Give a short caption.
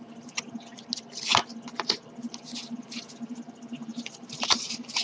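Pokémon trading cards handled in the hand.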